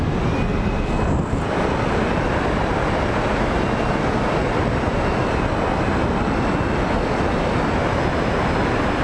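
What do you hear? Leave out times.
Steady wind rush over the onboard camera of a Skywalker FPV RC plane in flight, with the faint whine of its electric motor and propeller shifting in pitch a few times.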